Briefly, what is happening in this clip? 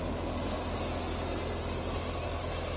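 Tractor-driven wheat thresher running steadily as wheat is fed through it, over the steady drone of the tractor's diesel engine powering it.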